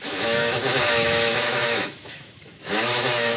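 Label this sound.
trowel scraping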